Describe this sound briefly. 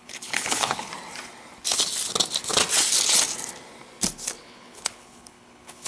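Sheets of paper rustling as they are handled and flipped over: several short rustles.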